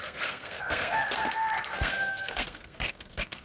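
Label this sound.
rooster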